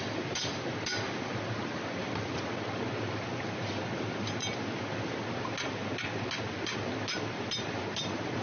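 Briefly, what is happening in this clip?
Machete chopping into green wood.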